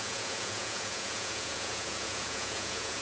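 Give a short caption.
Wet tube polishing machine running, its polishing heads working a metal tube under water: a steady, loud hiss.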